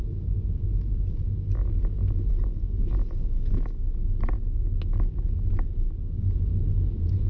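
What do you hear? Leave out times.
Low, steady rumble of a car's engine and tyres heard from inside the cabin as it drives slowly off the ferry down the vehicle ramp.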